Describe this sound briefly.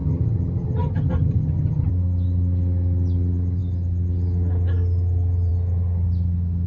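A steady low machine hum.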